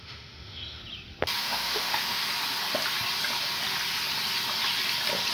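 Water running from a bathroom sink tap and splashing over hands being washed, starting abruptly about a second in and then steady. Before it, a few faint bird chirps.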